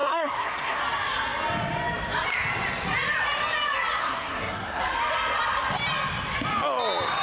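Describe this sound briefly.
Volleyball play in a gymnasium: a ball is struck and bounces on the hardwood floor, many sharp knocks echoing in the hall, over the voices of players and spectators calling out.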